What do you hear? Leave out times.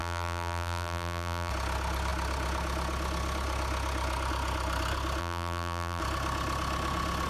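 YTO tractor's diesel engine running steadily as the tractor pushes a load of soil with its front dozer blade.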